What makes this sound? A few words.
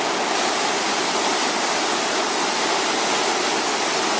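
river rapids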